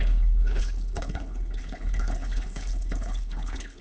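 A shaken cocktail trickling from a jar through a small hand-held sieve into a martini glass, poured from a height in a thin splashing stream. The stream falters briefly about halfway through, then runs on.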